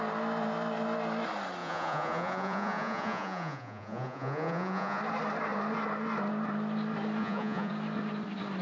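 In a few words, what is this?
car burnout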